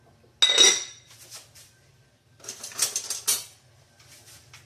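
A metal pot lid clangs with a short ringing tone just over half a second in, then a metal cooking pot and utensils clatter several times around three seconds in.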